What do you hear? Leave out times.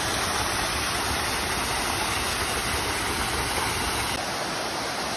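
Rushing creek water tumbling over rocks, a steady hiss.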